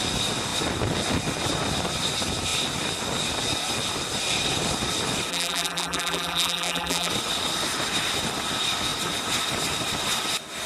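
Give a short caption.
Jet engines running on an aircraft carrier's flight deck.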